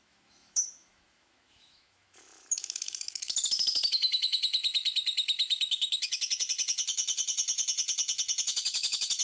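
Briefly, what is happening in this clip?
Fischer's lovebird singing its long 'ngekek'.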